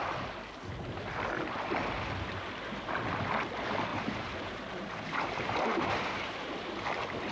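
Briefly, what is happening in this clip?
Open whaleboat being rowed at sea.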